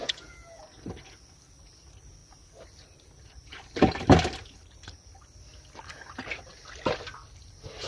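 Hands splashing and sloshing in shallow muddy water, in short irregular splashes, with a louder flurry of splashing about four seconds in.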